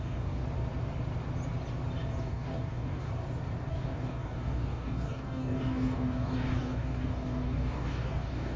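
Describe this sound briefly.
SDLG wheel loader's diesel engine running with a steady low rumble as the loader drives across wet gravel and into a stone pile, a humming tone swelling and fading several times over it.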